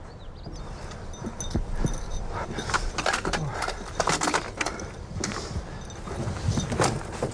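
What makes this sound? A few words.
metal clanks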